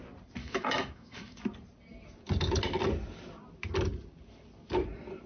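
Kitchen knife cutting an onion on a wooden cutting board, then a few separate knocks and clatters as onion chunks are put into the plastic bowl of a small electric food chopper, which is not running.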